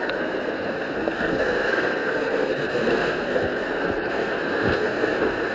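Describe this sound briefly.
Rushing whitewater of a water-park rapids ride churning around an inflatable tube, a loud steady rush of water close to the microphone, with a few brief low bumps.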